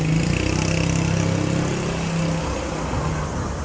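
A motor vehicle's engine running close by with a steady hum that fades in the second half.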